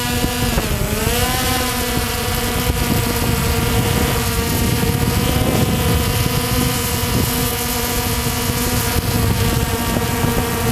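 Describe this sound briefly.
Walkera TALI H500 hexacopter in flight: its electric motors and propellers give a steady, loud whine.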